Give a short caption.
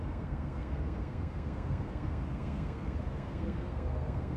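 Steady low rumble and hiss of indoor room noise, with faint voices in the background.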